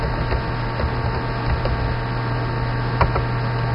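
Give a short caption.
Steady low electrical hum on the microphone.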